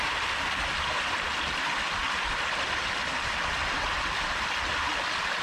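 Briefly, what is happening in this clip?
Stream water flowing in a steady rush.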